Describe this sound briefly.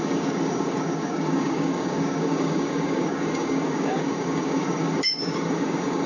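Hammer striking a steel number stamp held against a wrench bracelet on the anvil horn, stamping the number 10: a handful of sharp strikes spread through.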